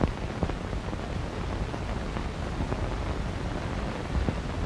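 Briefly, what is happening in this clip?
Steady hiss with a few faint clicks and pops: the noise of an old film soundtrack with nothing else recorded on it.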